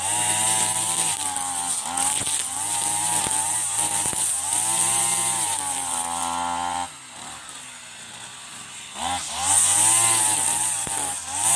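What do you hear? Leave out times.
Mitsubishi TU33 33 cc two-stroke backpack brush cutter running at high revs while cutting tall grass, its engine pitch wavering up and down with the load.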